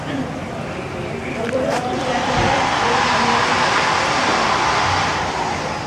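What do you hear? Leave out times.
Steady rushing road and wind noise of a car, with indistinct voices underneath.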